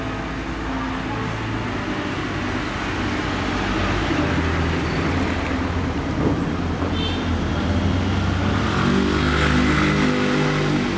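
A vehicle engine running, growing gradually louder and easing off about a second before the end.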